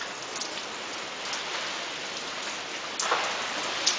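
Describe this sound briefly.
Ice-coated trees shedding water and ice.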